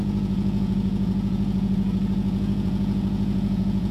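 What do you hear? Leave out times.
Turbocharged Subaru boxer flat-four idling steadily just after its first cold start following an engine install.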